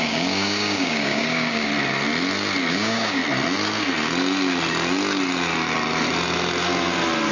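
Small model aeroplane engine on a Seagull 40 model plane, being throttled up and down over and over on the ground before take-off. Its pitch dips and climbs again several times, then holds steadier near the end.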